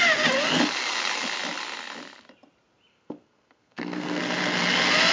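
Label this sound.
electric drill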